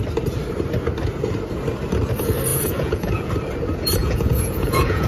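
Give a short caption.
Loaded sugarcane bins of a narrow-gauge cane train rolling past, a steady low rumble of wheels on rail.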